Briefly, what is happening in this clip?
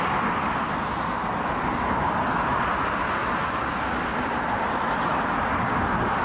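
Twin-engine jet airliner climbing away after take-off, its turbofan engines giving a steady, loud rush of jet noise.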